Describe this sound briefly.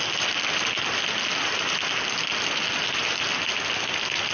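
Heavy rain pouring steadily onto muddy ground and puddles: a dense, even hiss of drops.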